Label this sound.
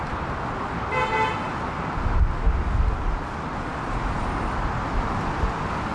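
road traffic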